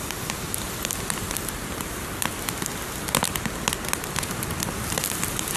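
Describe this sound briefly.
Wood fire of twigs and branches crackling in an earth pit: irregular sharp pops and snaps over a faint hiss.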